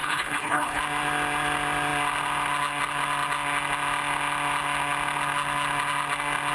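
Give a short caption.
Electric motor and propeller of a Multiplex Xeno RC plane, heard from a camera on the plane, running steadily under power with wind rush over the microphone.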